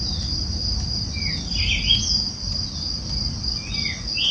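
Near-quiet background with a faint, steady high-pitched insect trill. A few faint short chirps come about two seconds in and again near the end.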